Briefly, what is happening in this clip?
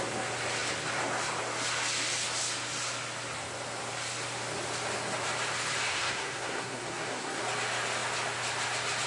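High-velocity pet dryer blowing a steady rush of air through its hose, with a low motor hum underneath. The hiss swells and dips as the nozzle moves over the dog's coat.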